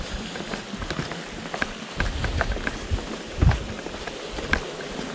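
Footsteps and the metal tips of trekking poles clicking irregularly on stone steps and paving, over a low rumble of wind on the microphone.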